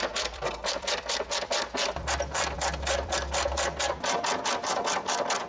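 Ratchet socket wrench with a 12mm socket clicking in a fast, even rhythm, about seven clicks a second, as the bash plate bolts are run in and nipped up.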